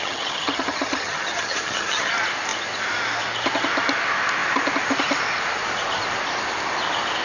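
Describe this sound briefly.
Belgian d'Uccle bantam hen giving soft, low clucks now and then while dust bathing, faint.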